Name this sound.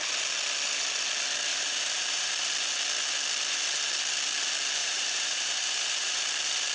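food chopper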